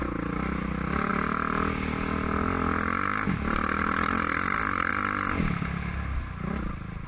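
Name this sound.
dirt bike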